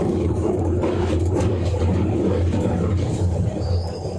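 Old-stock Glasgow Subway train running through the tunnel, heard from inside the car as a loud, steady rumble of wheels and motors. A brief faint high wheel squeal comes about three and a half seconds in, and the noise eases slightly near the end.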